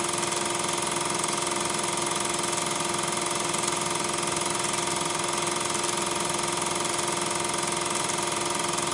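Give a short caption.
Steady machine drone with a few constant tones and hiss, unchanging through the picture's cuts. It is not sound from the trains, since regular 8mm film carries no sound track.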